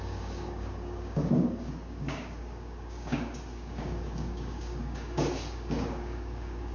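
Kittens playing in an empty cardboard box, knocking and bumping it: several dull thuds, the loudest about one and a half seconds in, over a steady low hum.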